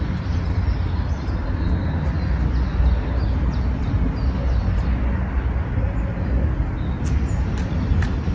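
Birds chirping over a steady low rumble of outdoor background noise, with a few sharp clicks near the end.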